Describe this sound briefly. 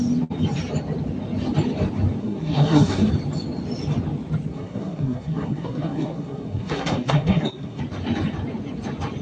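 CTA Red Line 'L' train running on the elevated track, heard from inside the car: a steady rumble of wheels on rail.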